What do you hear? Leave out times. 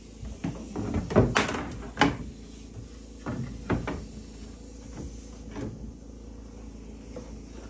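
DeWalt pneumatic nailer driving nails into wooden boards: sharp shots, some single and some in quick runs of several, with pauses between.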